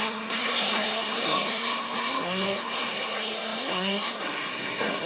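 Chainsaws running in a fight, their engine pitch rising and falling again and again as they are revved and swung.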